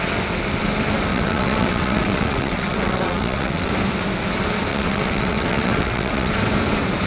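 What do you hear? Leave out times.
Electric motors and propellers of a small remote-controlled aircraft, heard through its onboard camera.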